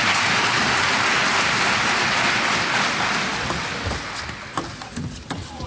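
Arena crowd noise dying away, then a table tennis rally: a run of sharp, irregular clicks of the ball off bats and table in the last couple of seconds.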